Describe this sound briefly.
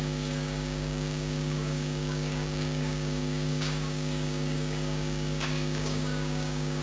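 Steady electrical mains hum, a constant drone with a stack of even overtones.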